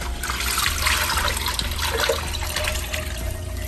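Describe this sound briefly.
Water pouring in a continuous stream from a glass measuring cup into a slow cooker's crock, splashing into the liquid already in it.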